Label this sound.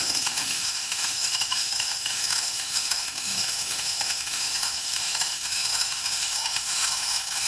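mechanism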